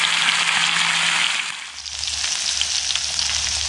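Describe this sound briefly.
Steak frying in hot oil in a cast-iron skillet.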